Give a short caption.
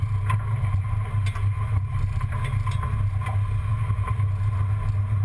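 Steady, muffled low drone of a 1994 Ford Bronco's V8 and drivetrain as the truck crawls along a dirt trail, picked up from under the chassis beside the front suspension. A few light ticks and knocks come through now and then.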